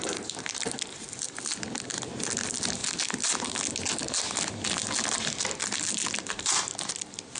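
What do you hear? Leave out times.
Foil wrapper of a Yu-Gi-Oh! booster pack crinkling and crackling close to the microphone as fingers pick at it and pull it open; it tears raggedly instead of opening cleanly.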